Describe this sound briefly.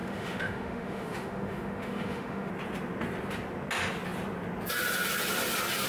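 A sharp click.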